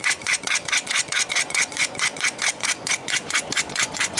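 A resistor's wire lead being scraped bare to clean it for soldering: rapid, even scraping strokes, about six a second.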